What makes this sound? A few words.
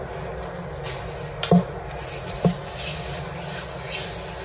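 hands rubbing skin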